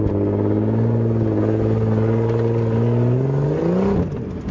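Toyota FJ Cruiser's 4.0-litre V6 pulling hard under load on a steep dirt climb, holding steady revs. The pitch rises briefly, then the engine note drops away about four seconds in as the throttle comes off.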